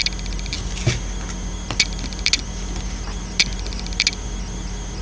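Oracle cards clicking and tapping as a card is lifted, turned over and set back on the deck: a handful of sharp clicks, some in quick pairs, over a faint steady hum.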